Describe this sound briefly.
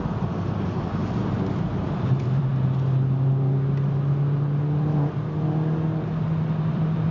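Car engine accelerating hard at full throttle, its pitch climbing through the gears.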